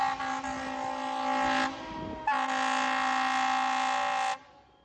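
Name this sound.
air horn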